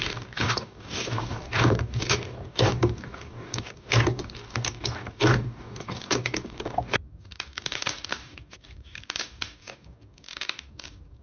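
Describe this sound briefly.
Slimes squeezed, pressed and pulled apart by hand, several in turn, including a foam-bead slime pressed in a bowl: irregular bursts of crackling, popping and squishing with short quieter gaps, the sound changing character a few times along the way.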